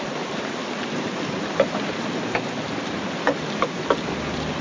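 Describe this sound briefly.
Curry simmering in a pan: a steady bubbling hiss with scattered sharp pops as bubbles burst.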